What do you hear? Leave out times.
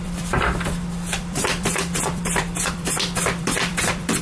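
Tarot cards being shuffled by hand.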